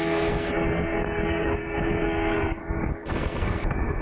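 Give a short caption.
Outboard motor of a small speedboat running steadily at speed with an even drone, over water rushing past the hull. Wind buffets the microphone in gusts that come and go.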